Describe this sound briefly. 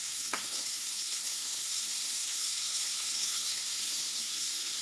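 Butter melting and sizzling in a hot pan: a steady sizzling hiss.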